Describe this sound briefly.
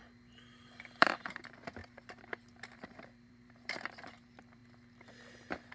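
Bic-style disposable plastic lighters clacking and rattling against one another as a hand shifts them around in a packed plastic tub: irregular sharp clicks with a few louder knocks.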